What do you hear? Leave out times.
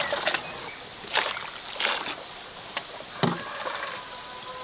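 Cherry plum juice being ladled out of a wide metal pan and poured into an aluminium pot: liquid sloshing, splashing and trickling, with repeated sharp knocks of an enamel ladle against the metal rims.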